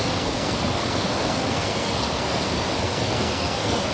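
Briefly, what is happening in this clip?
Mountain river rushing over boulders in white-water rapids: a loud, steady, even rush of water.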